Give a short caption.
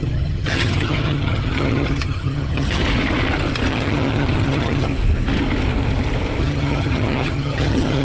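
Mountain bike riding fast down a dirt trail: tyres rolling and rattling over the ground, with wind rumbling on the handlebar-mounted camera's microphone. A few sharp knocks and several brief dips in the noise.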